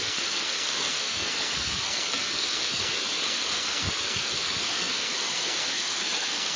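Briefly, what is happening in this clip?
Tall waterfall plunging into a pool: a steady rush of falling water, with a few soft low thumps.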